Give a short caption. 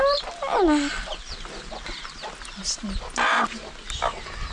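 Chickens clucking and calling.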